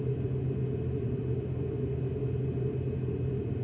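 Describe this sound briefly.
The ATR 42-600's Pratt & Whitney PW127 turboprop engines running steadily on the ground before takeoff, heard from inside the cabin: a loud, even propeller drone with a low hum and a faint high whine.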